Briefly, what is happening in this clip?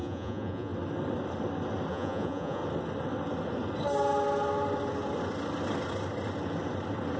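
Diesel-hauled passenger train rolling out of a station, heard from aboard, with steady running and wheel noise.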